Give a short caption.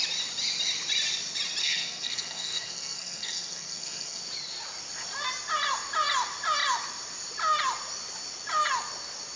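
Rainforest chorus: insects trilling steadily.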